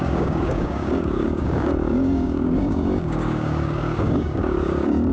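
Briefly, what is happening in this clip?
Honda CRF250R motocross bike's single-cylinder four-stroke engine being ridden hard, its note rising and dropping repeatedly with the throttle and gear changes.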